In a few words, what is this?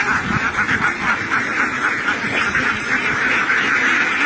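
duck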